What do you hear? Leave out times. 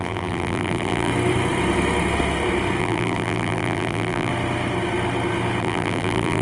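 Detroit Diesel Series 60 inline-six diesel of an MCI D4000 coach, heard from on board as it drives: the engine pitch rises and falls several times.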